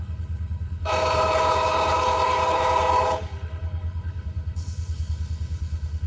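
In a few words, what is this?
train horn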